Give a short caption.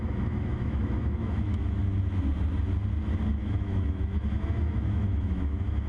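Microlight aircraft's two-stroke engine and propeller running in flight, with a heavy rush of wind.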